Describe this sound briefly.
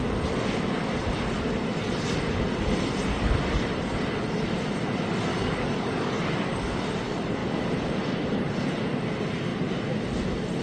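Aircraft turbine engines running, a steady rushing noise with a thin high whine.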